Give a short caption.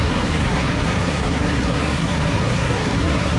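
Steady low outdoor background rumble with a faint even hum, and a few faint ticks.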